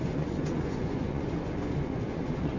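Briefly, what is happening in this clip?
Steady low drone of a Southern Class 171 Turbostar diesel multiple unit under way, heard from inside the passenger saloon: underfloor diesel engine and running noise, with faint scattered clicks from the wheels and rails.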